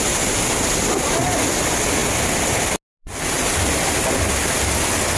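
Steady outdoor night ambience at a fishing pond: an even hiss with a high, continuous band on top. It drops out completely for a split second about two and a half seconds in, where the video is cut.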